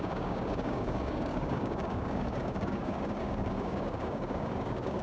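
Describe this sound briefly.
WashTec SoftLine 2 tunnel car wash working over the car, heard from inside the cabin: a loud, steady rush of water spray and washing equipment on the body and roof.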